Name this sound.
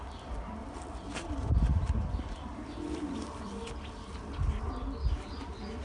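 pigeon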